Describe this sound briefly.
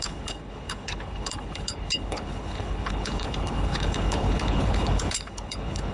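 Wrench working the bolt of a diesel truck's fan-belt tensioner adjusting rod.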